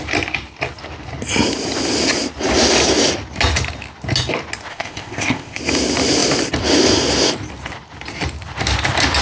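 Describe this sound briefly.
Screw-in end fittings being twisted by hand into the ends of metal parallette bars: an irregular run of clicks, taps and short scrapes as the parts are turned and handled. It is a fiddly fit where the thread does not want to catch.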